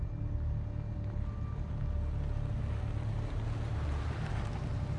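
Car engine running with a steady low rumble and road noise as the car drives slowly, the hiss swelling about four seconds in.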